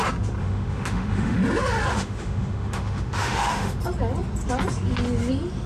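A soft fabric suitcase being zipped and pressed shut, with a few short rasping zipper strokes and a brief vocal effort sound among them. Faint steady tones come in near the end.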